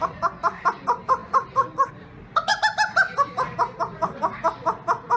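A woman imitating an animal or bird call with her voice: a rapid run of short, pitched calls, about five a second, with a fresh, louder run starting about two and a half seconds in.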